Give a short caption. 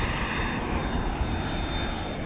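McDonnell Douglas MD-82 airliner on landing approach, its two rear-mounted Pratt & Whitney JT8D-200-series turbofan engines running with a deep jet rumble and a high whine.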